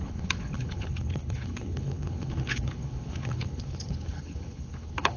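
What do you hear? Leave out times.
Light metallic clicks and jingling of a T27 Torx driver and the loose screws as the three screws holding a motorcycle's stock air cleaner cover are taken out.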